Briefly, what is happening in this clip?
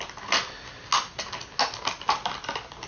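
Cardboard box and plastic packaging of a diecast model truck being ripped open and handled.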